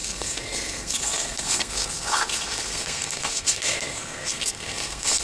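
Paper and card craft pieces being handled and shifted on a cutting mat: light rustling of paper with a few scattered soft clicks and taps.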